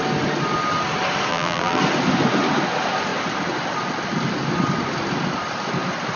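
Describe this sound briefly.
DSNY street sweeper's engine running at a steady pitch with its hopper raised for dumping.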